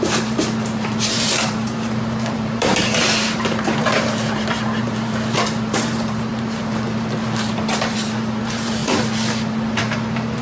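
Styrofoam packing being pulled apart and rubbed, with scattered knocks as the model articulated dump truck is handled in its foam tray and lifted out. The sharpest knock comes about two and a half seconds in, over a steady low hum.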